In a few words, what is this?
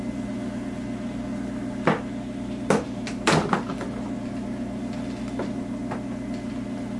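bumper clips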